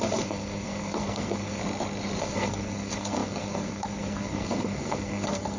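Light, scattered taps and scratches of a kitten's paws and claws on the top of a wooden box, with one sharper click about four seconds in.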